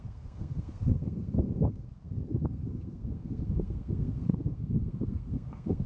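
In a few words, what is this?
wind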